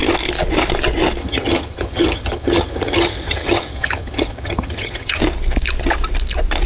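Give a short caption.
Close-miked crunching of a salt and vinegar potato chip being bitten and chewed.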